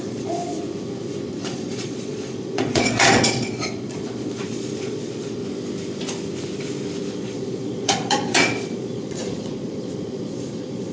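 Dishes clinking and clattering as they are handled at a kitchen sink: a loud clatter about two and a half seconds in and three quick clinks about seven and a half seconds in, over a faint steady hum.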